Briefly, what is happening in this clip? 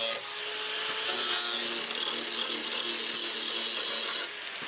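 Electric angle grinder with a sanding disc grinding a steel cleaver blade: a steady abrasive hiss over the motor whine.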